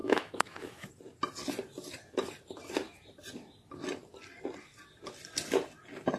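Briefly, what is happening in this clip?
Plastic fork scraping and clicking against a glass plate while scooping powdered and chunked dry clay, mixed with crunching and chewing of the clay.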